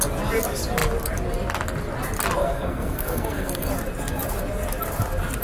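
Sharp little clicks of casino chips and playing cards being handled and dealt onto a felt blackjack table, over a low murmur of background voices.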